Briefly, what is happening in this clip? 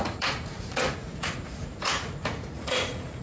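Plastic screen bezel of an Asus F554L laptop being pressed back onto the lid, its clips snapping into place: about half a dozen sharp clicks at uneven intervals, with fainter ones between.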